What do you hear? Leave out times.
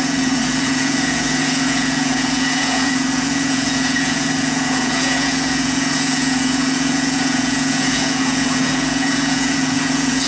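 Steady engine drone from an outrigger fishing boat, heard through a television's speakers, holding one even pitch with no change in speed.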